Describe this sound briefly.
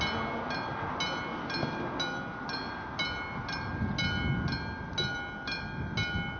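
Level-crossing warning bell.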